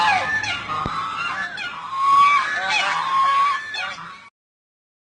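Several domestic geese honking loudly, calls overlapping, with a few long drawn-out honks among shorter ones; the sound cuts off abruptly about four and a half seconds in.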